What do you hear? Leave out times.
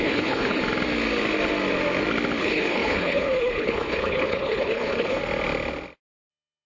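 The 70cc two-stroke engine of a 1957 Puch MS50 moped running on the road, its pitch falling as the bike slows.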